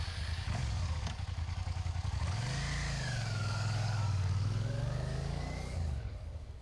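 Suzuki street motorcycle engine starting up and running, then revving as the bike pulls away about two and a half seconds in. The engine note drops and fades as it rides off near the end.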